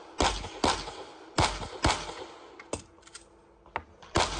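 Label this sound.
pistol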